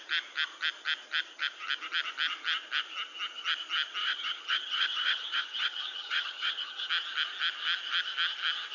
Frogs in the rice fields of Saga.